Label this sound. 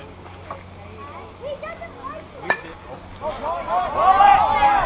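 crowd voices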